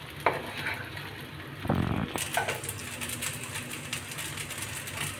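Wooden spatula stirring sago pearls and potato in a nonstick kadai over the flame, with a knock against the pan about one and a half seconds in. After that comes a soft, crackly sizzle of frying, over a steady low hum.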